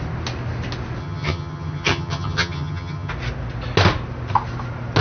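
Scattered clicks and knocks of the hard plastic body and attachments of a Dyson V7 handheld vacuum being handled and set down on a countertop. The loudest knock comes about four seconds in, with another heavier knock a second later, over a steady low hum.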